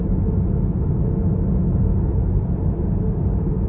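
Steady low road and tyre rumble inside the cabin of a Tesla Model 3 cruising down the road; as an electric car it has no engine note.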